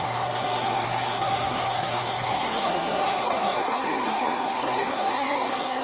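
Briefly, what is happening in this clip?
Table saw running with a steady whine, ripping thin strips off a board to make jig runners; a deeper hum comes and goes several times as the work is fed through the blade.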